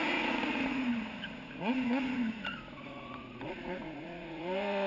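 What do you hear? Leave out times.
Sport motorcycle engine under stunt riding.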